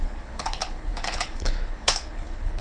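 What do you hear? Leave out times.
Typing on a computer keyboard: several short runs of quick keystrokes with pauses between them, over a steady low hum.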